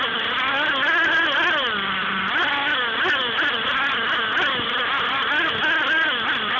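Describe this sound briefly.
Engine of the MTA4 racing kart heard from onboard as it is driven hard, its pitch rising and falling again and again as the driver revs up and lifts off.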